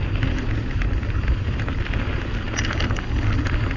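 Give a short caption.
Mountain bike riding a dirt trail: steady low wind rumble on the GoPro's microphone and tyre noise, with scattered sharp clicks and rattles from the bike over bumps.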